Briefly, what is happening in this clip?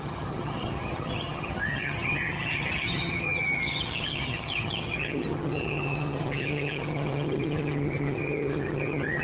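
Wild birdsong: a few scattered chirps and whistles.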